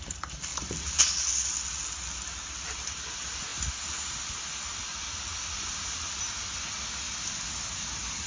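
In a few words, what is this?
sprinkler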